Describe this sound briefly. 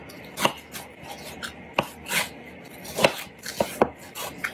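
Kitchen clatter of cooking: a knife knocking on a wooden chopping board as raw chicken is cut, with bowls and a pot clinking in a run of separate sharp knocks.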